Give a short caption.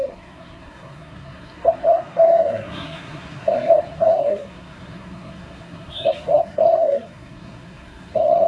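Spotted dove cooing.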